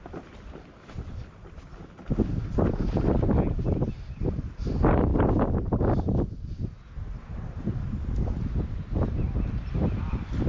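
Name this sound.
wind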